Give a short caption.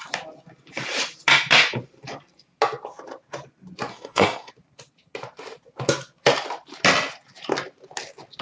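Handling noises from opening a hard box of trading cards: the box sliding out of its sleeve, the lid lifting off and being set down on a glass counter, with irregular knocks, clicks and rustles.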